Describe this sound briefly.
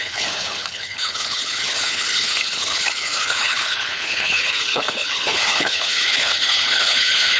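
Battery-powered toy train running along its track.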